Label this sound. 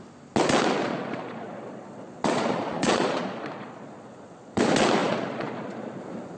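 fireworks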